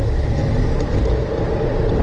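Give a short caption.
City street traffic heard from a moving bicycle: car engines and tyres under a steady low rumble of wind on the microphone.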